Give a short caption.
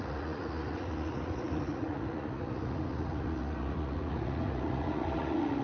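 Heavy diesel trucks and cars passing on a highway.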